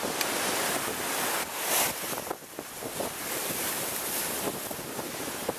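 Rough sea waves crashing and surging against a stepped concrete sea wall, a constant rushing wash of churning surf that swells loudest about one and a half seconds in.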